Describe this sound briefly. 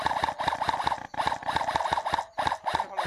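Airsoft electric rifles firing full-auto in long bursts, a rapid even clatter of shots with a buzzing whine under it, broken by brief pauses where the trigger is let go.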